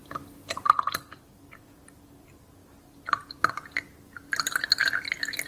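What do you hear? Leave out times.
Melted candle wax being poured into a glass jar: a few clinks and short splashy trickles.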